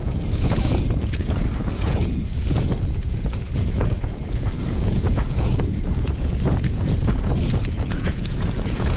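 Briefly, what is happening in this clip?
Mountain bike riding fast down a rough dirt forest trail, with wind buffeting the microphone and the bike rattling and clattering over bumps and roots throughout.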